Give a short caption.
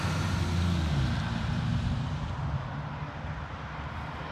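A car drives past close by over the level crossing.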